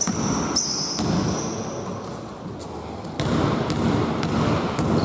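Basketball bouncing on a hardwood court several times, with short high sneaker squeaks in the first second or so.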